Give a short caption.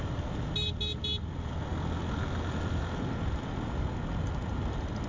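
Motorcycle riding along, a steady engine rumble with wind noise on the microphone.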